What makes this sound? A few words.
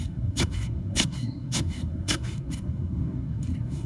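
digging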